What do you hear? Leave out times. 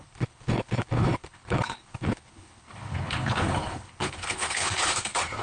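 Kitchen handling sounds.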